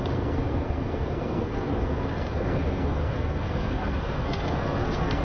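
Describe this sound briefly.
Steady wind and tyre noise on a camera mounted on a racing bicycle climbing among other riders.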